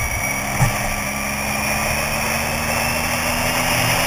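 Motorcycle engine running steadily under way, its note rising slowly, with wind rushing over the camera microphone.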